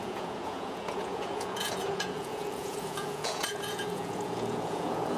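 Roti frying on a flat street-stall griddle with a steady sizzle, and a few sharp clinks of metal utensils against the pan and plate, about one and a half, two and three and a half seconds in. Street traffic runs underneath.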